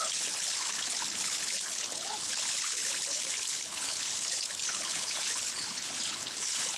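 Swimming-pool water splashing and trickling as a small child paddles and kicks in it, a steady wash of small splashes.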